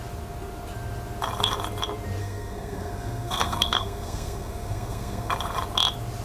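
Whole hazelnuts clinking and rattling against a glass bowl as a hand picks them out. The sound comes in three short bursts of clicks about two seconds apart.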